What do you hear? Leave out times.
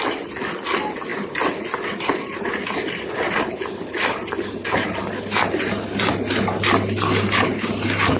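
Hand-milking a Gir cow.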